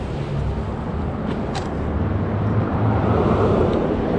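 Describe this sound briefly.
City street traffic.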